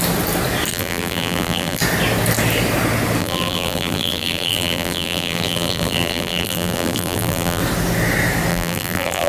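Close-up eating sounds: fingers squishing rice and fish curry against a steel plate, with small wet mouth clicks and chewing, over a steady low hum.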